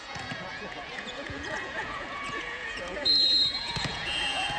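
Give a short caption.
Volleyball play: players' shouted calls and a ball being struck.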